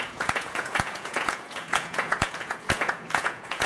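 Audience applauding, with one person clapping close by, the near claps standing out as loud sharp slaps over the rest.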